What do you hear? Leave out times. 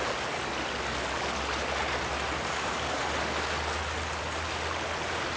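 Small waves lapping and splashing on the shore, a steady watery wash.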